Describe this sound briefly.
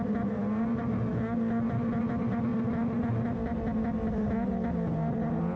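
A modified Honda City and a Mitsubishi Lancer revving through their aftermarket exhausts at the same time, in an exhaust-note contest. The two engine notes rise and fall and overlap.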